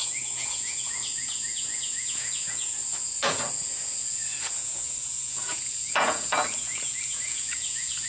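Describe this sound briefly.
Insects buzzing steadily on a high tone.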